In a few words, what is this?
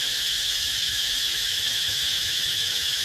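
insects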